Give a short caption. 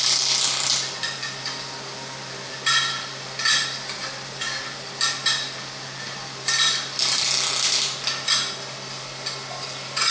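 YAG laser welding machine running with a steady low hum, broken by about a dozen irregular sharp metallic clicks and clinks that ring briefly, two of them longer rattling clusters.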